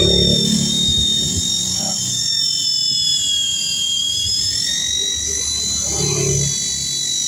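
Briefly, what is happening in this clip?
Cordless polisher with a foam buffing pad running against car paint: a steady high motor whine that wavers slightly in pitch, with irregular low rumbles now and then. It is machine-polishing freshly wet-sanded paint to take out white rain spots.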